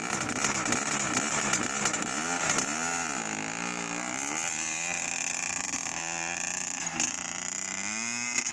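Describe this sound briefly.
Kawasaki KX60 two-stroke dirt bike.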